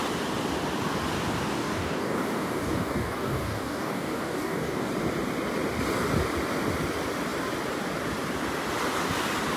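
Small waves of shallow surf washing up and draining back over a sandy beach, a steady wash of water.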